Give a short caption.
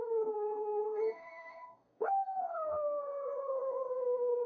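Pembroke Welsh corgi howling: three long howls, each sliding slowly down in pitch, the last one wavering up and down before it breaks off.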